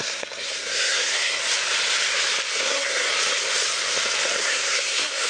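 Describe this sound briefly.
Food frying in hot oil in a pan.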